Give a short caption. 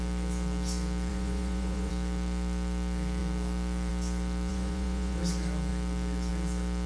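Steady electrical mains hum with a buzz of many overtones, picked up by the meeting's microphone and recording chain, with faint small clicks and rustles now and then.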